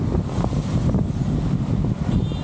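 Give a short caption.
Steady wind buffeting the microphone of a camera on a vehicle moving at highway speed, with road and traffic noise underneath.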